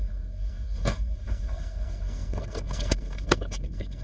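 Futon bedding being handled and spread out: rustling of the quilt and a series of soft knocks and thumps, thickest in the second half, with the sharpest about three and a half seconds in. A steady low hum runs underneath.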